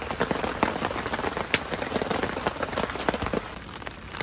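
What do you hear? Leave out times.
Steady rain pattering, with scattered sharper ticks.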